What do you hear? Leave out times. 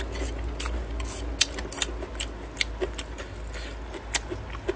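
Eating from a bowl with chopsticks: many sharp clicks and scrapes of the chopsticks against the bowl, along with the sounds of chewing.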